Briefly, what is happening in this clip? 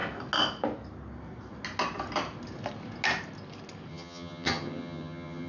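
Steel spoon clinking and scraping against the bowl while mixing chicken pieces into a thick, wet masala paste with cornflour. About six sharp clinks at uneven intervals.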